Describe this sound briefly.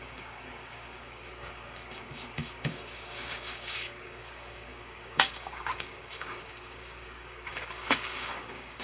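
Scissors cutting paper, with paper being rustled and handled on a tabletop.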